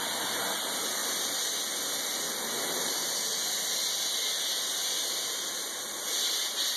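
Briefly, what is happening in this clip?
Car-wash high-pressure wand spraying water in a steady hiss, the jet hitting the car's headliner and interior panels.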